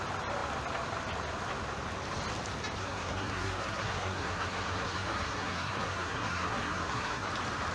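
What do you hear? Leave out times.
Steady rush of heavy rain falling on flowing floodwater, with a low engine hum underneath.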